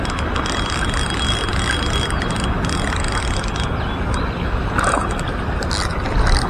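Fishing reel being cranked steadily to reel in a hooked fish, a fairly quiet, continuous mechanical whir, with a short louder sound about five seconds in.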